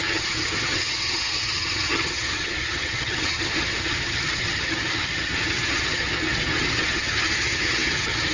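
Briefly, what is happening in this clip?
Motorcycle riding at road speed: steady wind rush over the bike-mounted camera, with the Kawasaki Versys 1000's inline-four engine droning underneath.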